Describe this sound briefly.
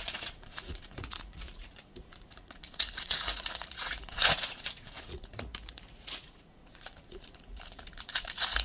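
Trading-card pack wrappers being torn open and crinkled by hand, in irregular bursts of rustling with a few sharper tears.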